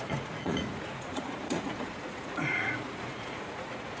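A few separate metal knocks and clinks as a brake disc and hub assembly is handled and set into a bench vise, two of them louder and about a second apart.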